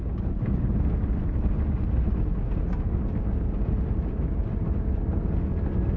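Four-wheel drive driving on a dirt track, heard from on board: a steady low road-and-engine rumble with scattered small knocks and rattles. It fades in at the start.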